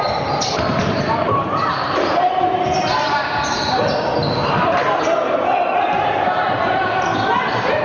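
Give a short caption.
Live sound of a basketball game in a gym: many voices from spectators and players, with a basketball bouncing on the hardwood court, echoing in the hall.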